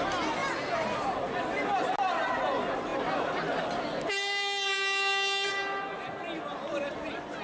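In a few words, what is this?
horn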